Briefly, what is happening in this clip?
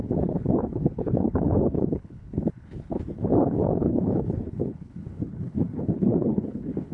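Wind buffeting the camera's microphone.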